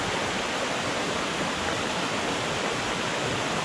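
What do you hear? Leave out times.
Shallow rocky creek rushing steadily over stones and small riffles.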